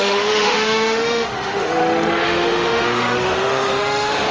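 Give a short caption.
A tuned, turbocharged Lancia Delta Integrale 16v engine at full throttle on track. The revs climb and drop again and again through upshifts, with a few sharp cracks at the shifts.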